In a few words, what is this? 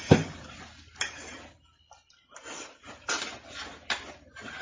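cutlery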